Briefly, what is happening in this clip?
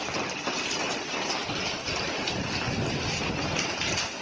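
Heavy rain mixed with hail falling, a dense steady hiss with many fine ticks of hailstones striking.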